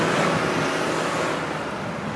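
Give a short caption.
Concrete mixer truck's diesel engine running as the truck drives slowly, a steady drone.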